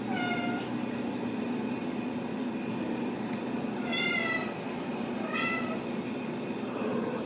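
Ragdoll kittens meowing: about four short, high-pitched meows, the loudest about four seconds in and the last faint, over a steady low hum in the room.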